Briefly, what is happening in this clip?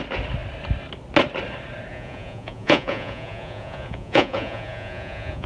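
Paslode cordless trim nailer firing nails into new bay-window trim boards.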